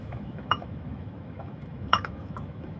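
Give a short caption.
A person chewing close to the microphone, with small wet mouth clicks throughout.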